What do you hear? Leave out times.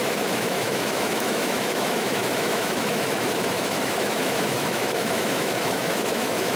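Small mountain stream running over a low rocky cascade: a steady, unchanging sound of flowing water.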